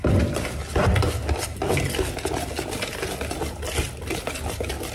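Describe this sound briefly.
Hand wire whisk beating thick spätzle batter in a plastic bowl: quick, irregular strokes of the whisk through the dough and against the bowl.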